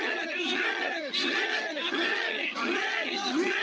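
A crowd of men shouting loudly all at once, many voices overlapping without a break.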